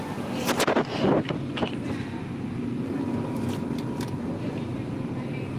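Steady low hum of a supermarket's background noise, with a few sharp knocks and clicks about half a second in.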